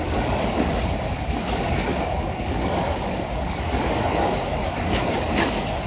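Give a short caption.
Diesel-electric locomotive hauling a passenger train past at about 80 km/h.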